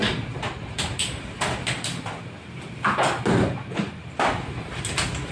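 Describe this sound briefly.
Irregular small clicks and knocks of things being handled and set down, about a dozen.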